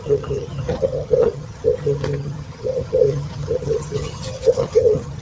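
A dove cooing, soft short rise-and-fall coos in twos and threes repeating throughout, with faint scuffling and a couple of light knocks underneath.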